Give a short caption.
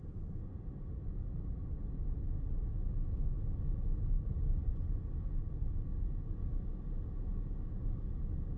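Car driving, heard from inside the cabin: steady low road and engine rumble.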